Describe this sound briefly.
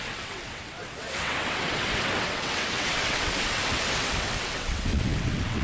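Surf breaking and washing up a sandy beach, swelling and fading, with some wind on the microphone.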